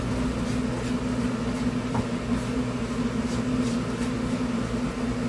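Kitchen range-hood exhaust fan running with a steady hum, with a few faint light taps of a silicone spatula stirring butter and sugar in a nonstick pan.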